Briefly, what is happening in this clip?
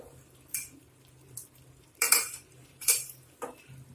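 Metal utensils and cookware clinking and knocking against each other at irregular intervals while pieces of cooked beef are laid onto rice in a large aluminium pot. A faint low hum runs underneath.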